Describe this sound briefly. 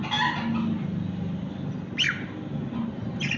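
A chicken being held by hand squawking in protest.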